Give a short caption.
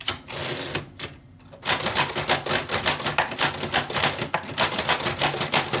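1890s Chicago No. 1 typewriter being typed on fast: a rapid run of sharp clicks as its hammer strikes the paper against the rotating cylindrical type element. The typing is broken by a few short pauses.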